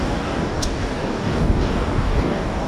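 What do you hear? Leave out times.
Ocean swell surging and breaking against a rock ledge, with wind buffeting the microphone.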